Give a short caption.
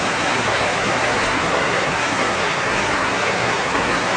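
Steady rushing of river water, a loud, even noise without a break.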